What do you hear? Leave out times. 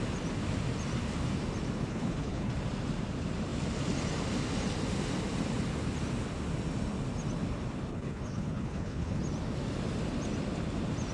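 Wind buffeting the microphone: a steady low rumbling noise that holds at one level, with a few faint high chirps now and then.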